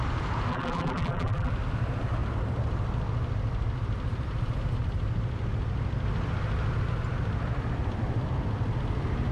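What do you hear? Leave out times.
Motor scooter riding through street traffic: a steady low rumble, with swells of other vehicles passing now and then.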